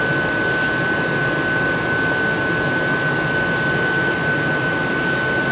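Steady hiss with a constant high-pitched whine and no distinct events: a continuous background noise such as a fan or the recording's own hum.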